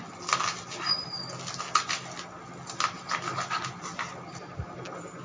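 Kitchen knife chopping manathakkali (black nightshade) greens on a wooden cutting board: irregular knocks of the blade on the board, sometimes two or three in quick succession.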